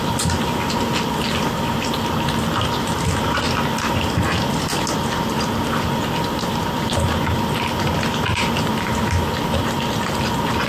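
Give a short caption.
Kittens eating from food bowls: a run of small irregular clicks and smacks from chewing and licking, with a few louder clicks, over a faint steady hum.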